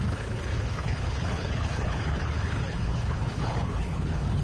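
A heavy vehicle's engine idling: a steady low rumble.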